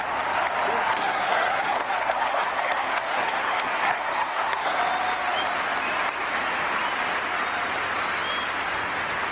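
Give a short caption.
Large stadium audience applauding steadily.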